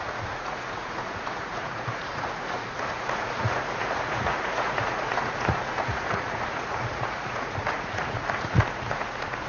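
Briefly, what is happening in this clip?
Large audience applauding steadily, a dense patter of many hands clapping.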